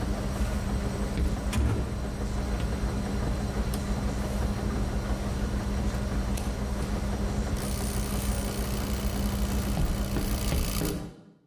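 Steady low rumble and hum of a laundromat's running washing machines, with a sharp knock about one and a half seconds in and a few small clicks. The sound fades out to silence just before the end.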